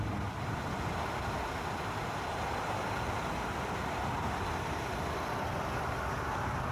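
Steady motor-vehicle noise: an even rumbling hiss over a low hum, with nothing standing out from it.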